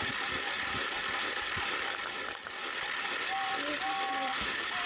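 Battery-powered toy train running on its track: a steady whirring rattle from the motor and wheels, dipping briefly about halfway through, with a few short steady tones in the second half.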